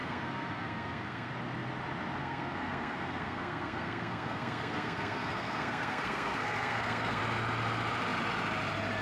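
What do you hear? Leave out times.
Steady running of heavy engines and road traffic.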